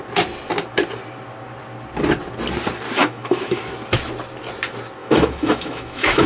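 Cardboard parts boxes being handled: scattered knocks, taps and rustles, then a louder cluster of knocking and rustling about five seconds in.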